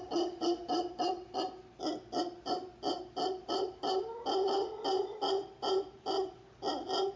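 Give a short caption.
Mantled howler monkeys calling.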